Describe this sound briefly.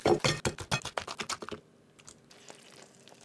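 A string of cooking and eating sounds: meatballs sizzling in oil in a frying pan.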